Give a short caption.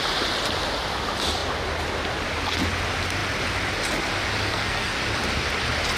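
Steady rushing of running water from a stream, with a few faint taps of footsteps on wooden steps.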